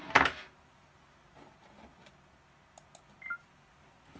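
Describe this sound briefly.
A sharp click.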